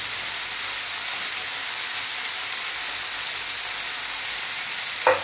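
Squid, onions and freshly grated coconut frying in coconut oil in a non-stick pan: a steady, even sizzle. One brief, sharper sound stands out about five seconds in.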